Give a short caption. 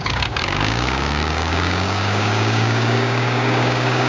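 Fiat 850 tractor's diesel engine running under load: its pitch climbs as it picks up speed, holds steady.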